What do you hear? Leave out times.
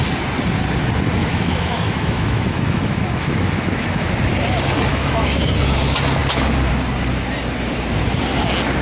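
Busy night-time street ambience: road traffic and people talking, over a steady low rumble.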